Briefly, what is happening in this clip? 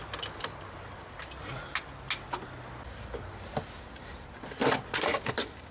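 Metal hand tools clicking and knocking as a ratchet works bolts on a car's engine and gearbox.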